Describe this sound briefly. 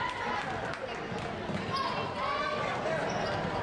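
Basketball dribbled on a hardwood gym floor, with spectators' voices and shouts echoing around a large gymnasium.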